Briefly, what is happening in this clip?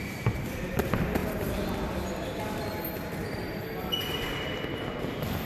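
Boxing gloves thudding in repeated short punches during sparring, with shoes scuffing on the ring canvas, over the voices of people in the gym.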